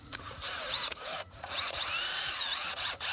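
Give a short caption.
Power drill driving screws into framing lumber.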